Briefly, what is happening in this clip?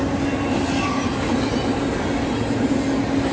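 Double-stack container cars of a freight train rolling past close by: a loud, steady rumble of steel wheels on rail with a steady droning tone and a few sharp clicks.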